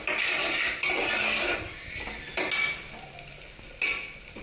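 A steel spoon stirring and scraping onion-tomato masala in an aluminium pressure cooker, with several sharp clinks of the spoon against the pot, one at the start and one about four seconds in.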